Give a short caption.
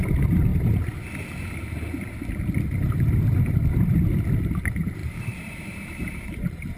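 Scuba diver breathing through a regulator underwater.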